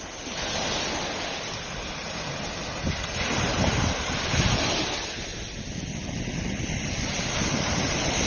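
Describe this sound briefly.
Small sea waves breaking and washing up a sandy shore.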